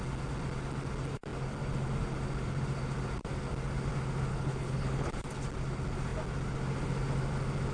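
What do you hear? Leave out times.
Kenworth truck pulling a triple road train at steady highway speed: an even engine drone with tyre and road noise, unchanging throughout.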